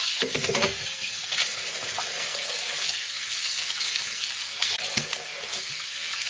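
Kitchen faucet running steadily into a stainless steel sink and bowl, splashing over fish being rinsed by hand. There is a louder splash and clunk about half a second in and a sharp knock about five seconds in.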